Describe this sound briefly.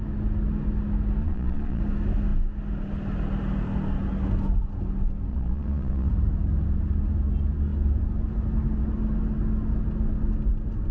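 Motor vehicle running at a steady speed: a constant engine hum that holds nearly one pitch, shifting only slightly, over a heavy low rumble of road noise.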